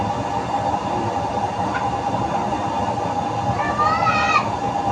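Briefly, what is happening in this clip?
Used-oil burner stove with a blower fan running steadily: a constant rushing noise with a steady whine.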